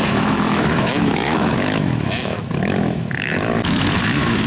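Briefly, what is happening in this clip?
Motocross bikes racing on a dirt track, their engines revving hard and rising and falling in pitch as the riders accelerate through turns and over crests.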